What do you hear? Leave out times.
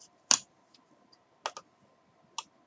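Hex driver turning an M3 screw into the graphite front shock tower of an RC buggy: faint scattered clicks and ticks of the tool and parts, with three short scratchy rasps.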